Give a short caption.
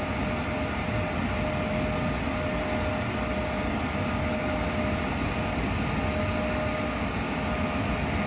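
Touchscreen control panel of an automatic coaxial cable stripping machine beeping as keys are pressed.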